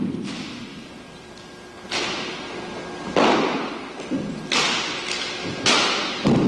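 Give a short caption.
Drill rifles handled in unison by a precision drill squad: about ten sharp slaps and thuds at uneven intervals, each ringing on in the echo of a large hall.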